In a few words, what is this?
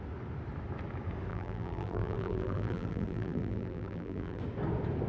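wind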